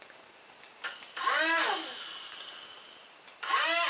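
The small electric propeller motors of a toy RC air boat whir in two short bursts about two seconds apart as the boat is steered. Each burst swells quickly and dies away.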